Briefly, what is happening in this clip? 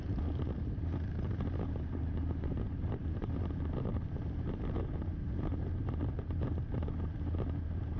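Steady drone of a motorbike on the move.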